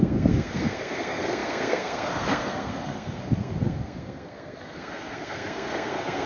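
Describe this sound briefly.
Mediterranean sea waves washing onto the beach.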